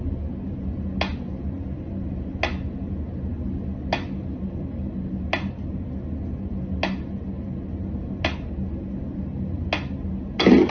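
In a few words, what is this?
metronome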